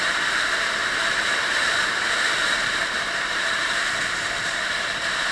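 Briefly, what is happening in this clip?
Motorcycle ride heard from the rider's camera: a steady rush of wind over the microphone with the bike's engine and tyre noise beneath it, growing gradually louder as the ride goes on.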